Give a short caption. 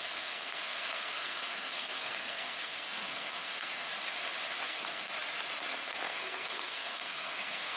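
Monkey Mania Magic Wand hand-held iron sparkler burning with a steady high hiss, with a sharp pop now and then.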